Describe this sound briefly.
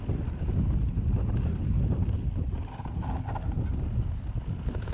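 Wind rushing over the microphone of a mountain bike's action camera on a fast descent. Under it are the tyres rolling on a dirt trail and frequent clicks and rattles from the bike jolting over bumps.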